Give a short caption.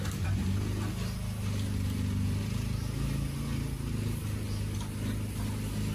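A steady, low, engine-like motor hum.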